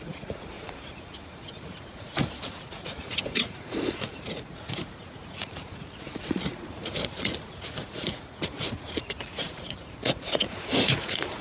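A small hand-held digging blade chopping and scraping into earth and roots: irregular short knocks and scrapes, the sharpest about three and a half seconds in and a quick cluster near the end.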